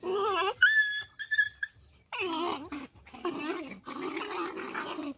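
Puppies whining and yelping as they wrestle in play: a run of drawn-out, whiny calls that bend in pitch, with a thin high squeal about a second in.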